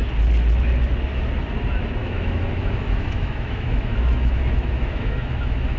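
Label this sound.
car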